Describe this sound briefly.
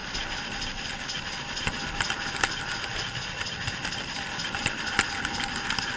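Model railway camera wagon rolling along the track, pushed by a sound-fitted Pannier tank locomotive: a steady mechanical whir with several steady tones over a constant hiss and light rattle.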